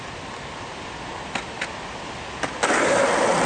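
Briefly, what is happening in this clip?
Skateboard dropping in on a concrete quarter pipe: a few light clicks from the board and feet at the coping.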